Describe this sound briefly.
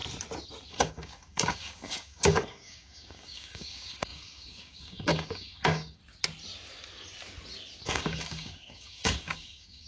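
Irregular hard plastic knocks and clicks.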